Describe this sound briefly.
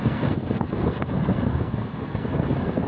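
Wind buffeting the microphone over the steady running noise of a rail maintenance vehicle travelling along the track, a loud, ragged rumble without pauses.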